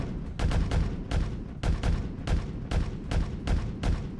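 Paintball markers firing in a rapid, uneven volley of sharp shots, about three or four a second.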